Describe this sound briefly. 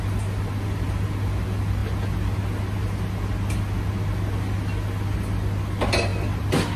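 Steady low hum.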